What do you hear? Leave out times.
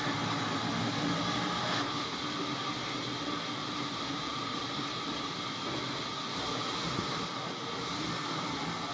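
Sawmill band saw running steadily while its blade cuts lengthwise through a large rain tree log fed by hand: a continuous hiss of the cut over the hum of the saw.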